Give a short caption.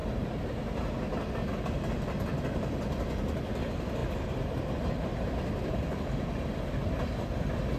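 Freight cars of a BNSF train rolling steadily across a steel truss bridge.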